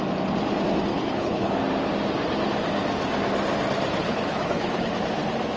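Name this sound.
truck engine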